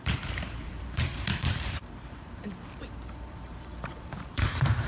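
A volleyball being struck and bouncing on a hardwood gym floor: a scatter of sharp slaps and thuds with a short echo. There is one near the start, three in quick succession about a second in, and two or three more near the end.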